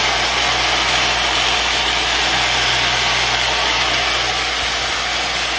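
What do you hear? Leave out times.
CNC-converted Little Machine Shop X2D mini mill running steadily, its belt-driven spindle turning an end mill that cuts into a wooden board.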